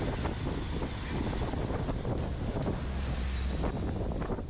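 Wind buffeting the microphone: a loud, uneven low rumble.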